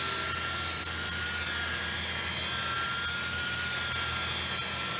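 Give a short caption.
Electric rotary polisher running steadily, its buffing pad working a polished metal aircraft skin during brightwork polishing: a continuous motor whine that wavers slightly in pitch.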